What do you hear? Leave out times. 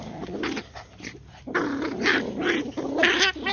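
Puppies play-fighting, growling in repeated bursts as they wrestle.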